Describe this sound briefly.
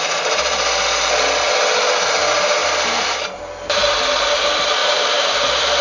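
Turning tool cutting into a spinning wooden spindle on a wood lathe.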